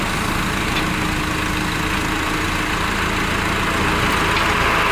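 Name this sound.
tipper truck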